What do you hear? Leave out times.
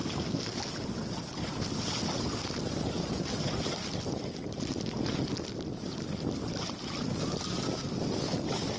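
Wind buffeting the phone's microphone over water sloshing and splashing around legs wading through shallow sea water, a steady rough rush that swells and dips.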